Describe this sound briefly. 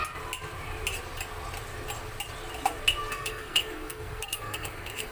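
Onion, tomato and green chillies frying in oil in an aluminium pot, a steady sizzle.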